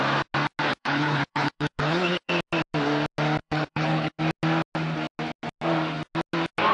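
Rally car's engine running hard through a bend, its pitch shifting with the revs, with a tyre squeal near the end. The old recording's sound cuts out in short gaps several times a second.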